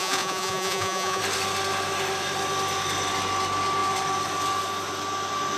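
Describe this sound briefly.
A 3 HP pulverizer grinding cotton seed for cattle feed, its motor and beater running with a steady high whine over a low hum.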